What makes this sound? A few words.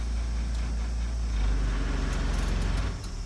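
diesel train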